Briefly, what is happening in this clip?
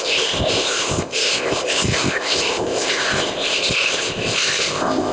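Raw green banana being grated on a hand grater.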